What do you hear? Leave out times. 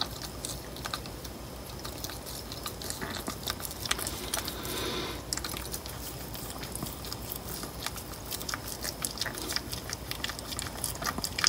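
Maltese mother dog licking her newborn puppies clean.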